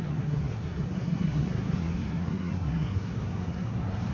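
Steady low mechanical rumble, like running machinery, that carries on evenly throughout.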